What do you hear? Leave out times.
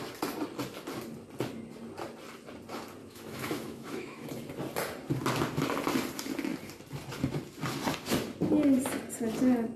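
Scissors snipping through a plastic courier mailer and the packing tape on a cardboard box, with irregular crinkling of plastic and rustling of cardboard as the package is opened.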